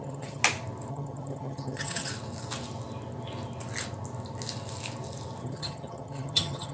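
A person eating a fried chicken wing: pulling the meat apart, biting and chewing, with small wet squishing and scratchy sounds. Two sharp clicks stand out, one about half a second in and one near the end, over a steady low hum.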